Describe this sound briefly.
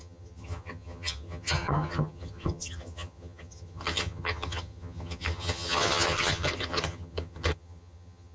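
Close-up kitchen handling sounds: utensils clicking and scraping in a bowl of food.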